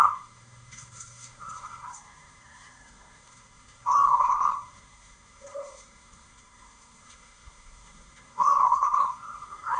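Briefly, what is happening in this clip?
Zebra dove (perkutut) cooing.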